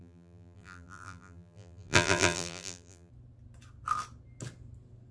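Metal teaspoon clinking and scraping against a tin can of tomato paste: a quick run of clinks about two seconds in, with a few single clinks before and after.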